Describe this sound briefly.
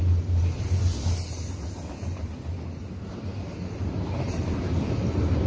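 A fast double-stack intermodal freight train's cars rolling past close by on a tight curve: wheels rattling over the rails with squealing from the wheels in the bend.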